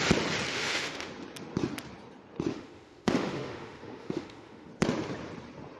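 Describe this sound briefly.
Consumer fireworks going off: a rapid, irregular series of launch thumps and bangs from aerial shells and bursts.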